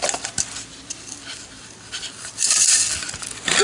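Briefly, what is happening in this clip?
Small plastic beads and sprinkles poured out of plastic containers, rattling and hissing in several bursts.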